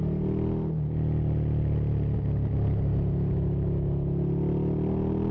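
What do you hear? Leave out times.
Ducati Scrambler 800's air-cooled L-twin engine under way, its pitch climbing as it accelerates and sinking as it eases off several times over, with abrupt breaks at gear changes.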